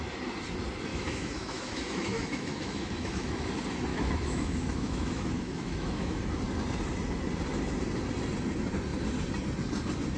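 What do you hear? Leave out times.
Mixed freight cars of a manifest train (autoracks, a covered hopper, tank cars) rolling steadily past through a grade crossing: a continuous rumble with wheels clattering over the rails.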